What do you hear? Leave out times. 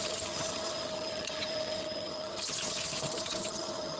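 Shark Navigator vacuum switched on, its motor spinning up into a steady whine.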